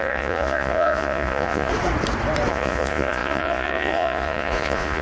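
Men's field hockey players shouting calls to each other across the pitch, loudest about half a second in and again near the middle, with a few short sharp knocks among the shouts.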